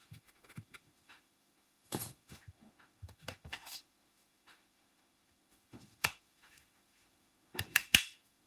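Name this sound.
tablet casing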